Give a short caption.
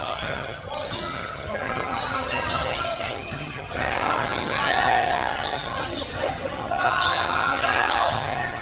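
A basketball being dribbled on a hardwood court.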